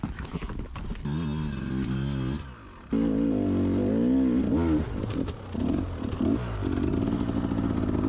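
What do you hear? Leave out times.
Two-stroke enduro motorcycle engines revving in bursts over rocks, the pitch rising and falling with the throttle.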